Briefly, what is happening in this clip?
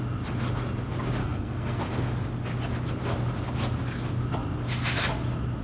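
Rustling and light knocks of luggage being handled.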